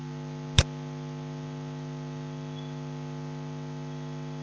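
Steady electrical mains hum: a low, even buzz with several fainter tones stacked above it. A single sharp click cuts through it about a second in, and another comes at the very end.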